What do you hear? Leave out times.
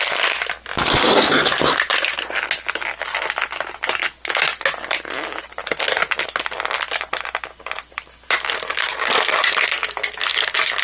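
Clear plastic toy packaging crinkling and crackling as it is handled and pulled apart, in irregular bursts with sharp clicks and a few short pauses.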